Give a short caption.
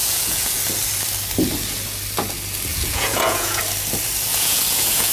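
Orange-glazed quail breast fillets sizzling in a hot pan on a barbecue grill: a steady frying hiss.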